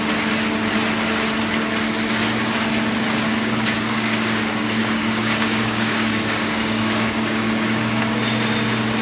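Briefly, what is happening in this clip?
Horizontal hydraulic baler running: a loud, steady machinery din with a constant hum from its hydraulic pump motor.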